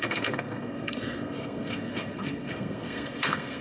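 Light clicks and clatter of metal parts handled by hand as a wheel-stud installer sleeve and nut are set onto a new stud in the hub, over a steady low hum. Two sharper clicks come near the end.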